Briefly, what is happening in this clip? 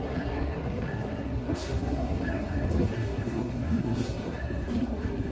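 Bangladesh Railway diesel locomotive hauling the Banalata Express intercity train, pulling slowly into the station along the platform.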